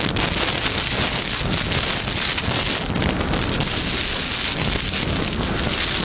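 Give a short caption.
Loud, steady wind noise buffeting the microphone of a camera carried by a rider at speed on horseback.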